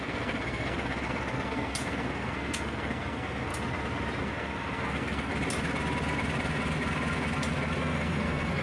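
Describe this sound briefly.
Diesel-electric locomotive CC 203 01 06 running its engine loudly as it pulls slowly past close by during a shunting move.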